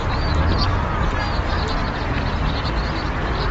대한민국 서울특별시 서초구 잠원동 122-1번지 - Banpo Hangang Park, Birds Chirping
Banpo Hangang Park, Birds Chirping
반포한강공원, 새떼 지저귐
20 October, 20:07